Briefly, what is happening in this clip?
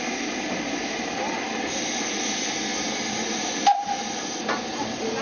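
Steady hiss of escaping steam from a Southern Railway Schools class 4-4-0 steam locomotive.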